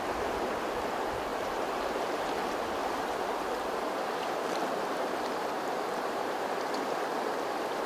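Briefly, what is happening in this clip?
A wide, shallow river running steadily over a rocky bed, making an even, unbroken water sound.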